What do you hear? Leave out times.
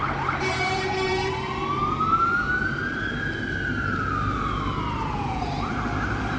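Scania P360 fire engine leaving on an emergency call.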